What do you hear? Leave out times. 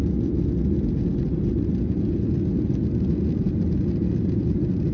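Steady low rumble inside the cabin of a Boeing 737 airliner during takeoff and climb-out: jet engines at climb power and rushing air, with no change in level.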